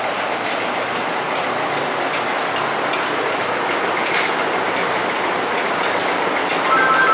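Gen 4 all-aluminum 5.3 LS V8, fitted with 706 heads and a stage 1 cam, idling steadily on the dyno, with light irregular ticking over the running noise.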